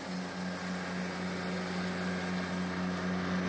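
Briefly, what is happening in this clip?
Walker MD mower's Kubota D722 three-cylinder diesel engine running steadily, with its front rotary broom brushing across wet pavement.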